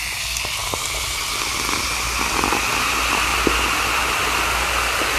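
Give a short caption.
Close-miked eating of instant noodles in black bean sauce: chewing and slurping with many small wet clicks.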